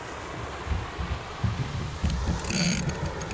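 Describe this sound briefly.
Heavy saltwater fishing reel ratcheting, its drag just tightened while a shark is on the line, over an uneven low rumble.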